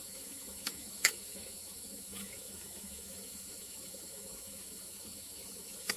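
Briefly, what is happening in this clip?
Steady running water, with a few sharp knocks.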